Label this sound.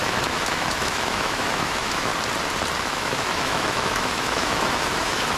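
rain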